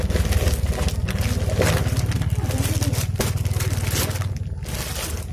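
Plastic courier mailer and the clear plastic wrapping inside it crinkling and rustling as they are handled and opened, with a sharp crackle about one and a half seconds in, over a low steady hum.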